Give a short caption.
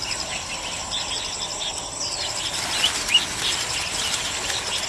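Hillside ambience: many short bird chirps over a steady, high insect trill, with now and then a brief rustle of leafy branches being handled.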